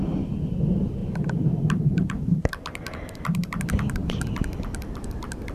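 A quick, irregular run of light, sharp tapping clicks close to the microphone, over a low rumble of close handling noise.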